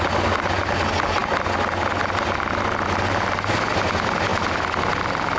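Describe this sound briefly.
2009 Polaris Sportsman 550 ATV running under load against the held brake, its transmission making a very loud, fast ratcheting rattle over the engine.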